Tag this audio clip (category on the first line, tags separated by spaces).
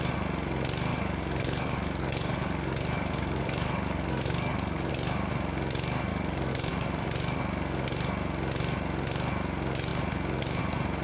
Sound effects > Other mechanisms, engines, machines
shutoff 4-stroke stall engine four-stroke lawnmower motor lawn-equipment